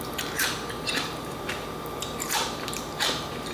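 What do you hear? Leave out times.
Close-up chewing and biting of crispy deep-fried pork leg (crispy pata) and fried chicken.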